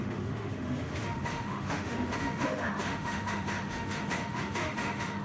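Industrial sewing machine running: a steady motor hum, joined about half a second in by a thin whine and even ticking at about four a second.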